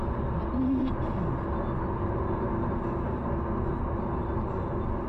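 Steady road and tyre noise of a car driving at highway speed, heard from inside the cabin. About a second in there is a brief, louder short sound over it.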